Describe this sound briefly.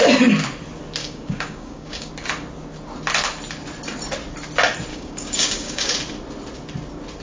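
Scattered clicks, taps and rustles of things handled at a dinner table, including a small plastic bottle being worked open.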